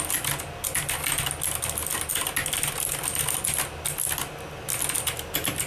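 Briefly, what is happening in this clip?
Fast typing on a Langtu LT84 mechanical keyboard fitted with Gateron Blue clicky switches and Weikav keycaps: a dense, irregular run of key clicks.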